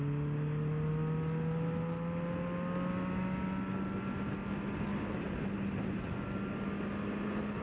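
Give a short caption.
Yamaha XJ6 motorcycle's inline-four engine running under way.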